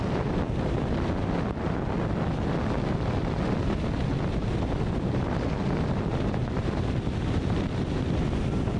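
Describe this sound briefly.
Light aircraft's engine and propeller running, heard through heavy wind buffeting on a wing-mounted camera microphone, as a steady, loud rush during a low final approach and landing on a dirt strip.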